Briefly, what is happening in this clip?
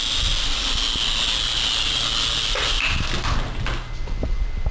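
Small toy RC helicopter's electric motor and rotors whirring steadily.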